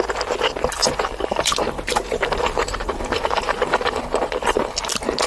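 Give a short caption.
Close-miked eating of boiled masala eggs: wet chewing and mouth sounds, with many small clicks and smacks, as soft egg and sauce are bitten and chewed.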